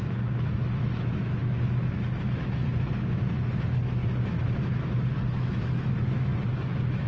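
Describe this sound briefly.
Steady road and engine noise inside a car's cabin while it cruises at highway speed, a constant low hum under a wide hiss of tyre and wind noise.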